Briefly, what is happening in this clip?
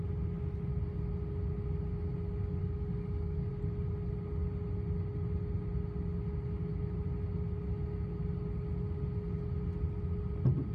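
Airbus A319 taxiing, heard inside the passenger cabin: a steady low rumble under an even engine hum with a held tone.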